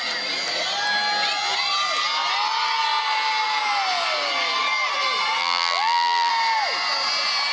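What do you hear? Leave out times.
Crowd of schoolchildren cheering and screaming, many high voices shouting at once, with several long drawn-out shouts standing out above the din.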